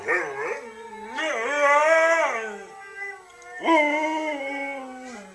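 Siberian husky howling and 'talking': a few short wavering yowls, then two long howls, the second jumping up sharply and sliding slowly down in pitch.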